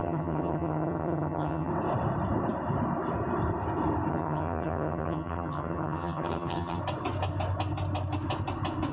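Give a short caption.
Engine and road noise heard from inside a vehicle's cab while driving.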